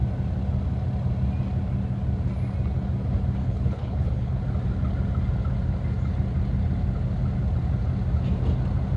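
An engine idling: a steady low rumble that holds the same pitch and level throughout.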